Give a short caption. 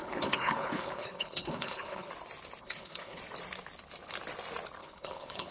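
A single loud metal clank.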